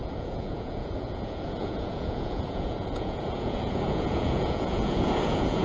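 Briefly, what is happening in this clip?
Rough surf churning into white water, with wind buffeting the microphone.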